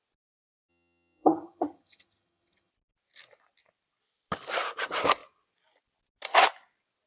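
Cardboard Elite Trainer Box and its packaging being handled and opened by hand: separate short rustles and scrapes with quiet gaps between them, the loudest about one and a half seconds in, around five seconds in and again near the end.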